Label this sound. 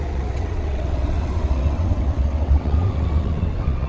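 traffic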